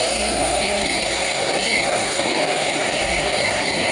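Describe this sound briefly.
Electric dual-action (DA) sander with a 320-grit pad running at steady speed, its motor whining as it sands old paint down smooth on a motorcycle fairing.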